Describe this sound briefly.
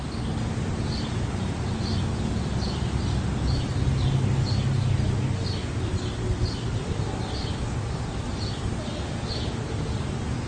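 Outdoor ambience.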